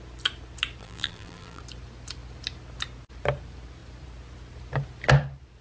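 Light plastic clicks and taps from toy feeding: a pink plastic fork and toy food against a hard plastic doll plate. About two or three quick clicks a second at first, then a few louder separate taps, the loudest a little past halfway.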